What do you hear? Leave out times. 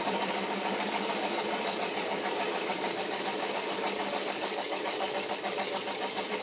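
Drill press running with a freshly sharpened 5/8-inch twist bit cutting into metal plate: a loud, steady machine sound, and the bit is cutting well.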